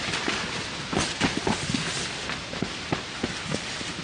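Wood cracking and snapping: a run of irregular sharp cracks, about ten in four seconds, the loudest about a second in.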